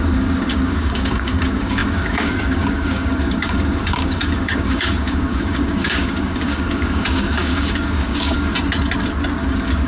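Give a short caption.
Steel hemostats clicking and tapping against a glass tabletop while fabric is twisted into pleats: scattered, irregular small clicks over a low steady hum.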